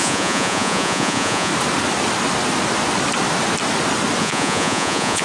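Steady rushing of river water, with a few short sharp clicks from chewing the cooked chicken head in the second half.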